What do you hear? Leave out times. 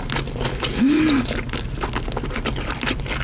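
Boiled king crab being eaten close to the microphone: shell scraping and crackling as meat is pulled from the cracked legs and claw, with chewing and biting of the soft meat.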